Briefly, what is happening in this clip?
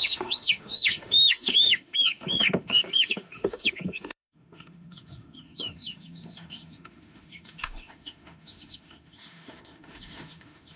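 Young chickens peeping.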